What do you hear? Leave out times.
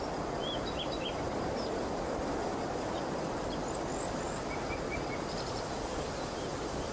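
Open-air field ambience: a steady rushing noise.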